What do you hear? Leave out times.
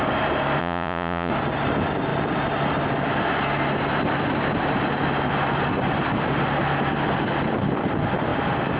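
Engine of a 1950s Brossel ES401 catenary railcar running as the railcar pulls away.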